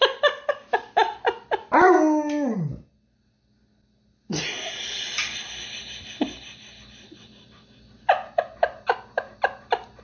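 A dog vocalizing in a quick run of short yips and whines, about five a second, ending in a long note that slides down. After a sudden cut and a quiet stretch, another quick run of short yips comes near the end.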